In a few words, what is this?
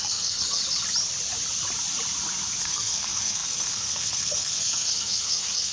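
creek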